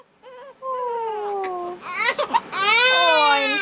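Two-week-old newborn girl crying, upset at being washed. A few short whimpers come first, then a long wail that falls in pitch about a second in, then a louder, longer cry that rises and falls in pitch near the end.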